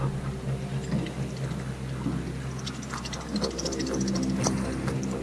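Fishing reel being wound in during a top-water retrieve, with a run of fast ticking about three seconds in.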